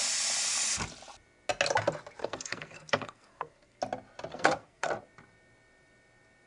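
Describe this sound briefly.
Unpacking rustles and handling clicks.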